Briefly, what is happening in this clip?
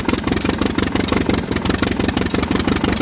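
Aircraft engine running with a fast, even firing beat.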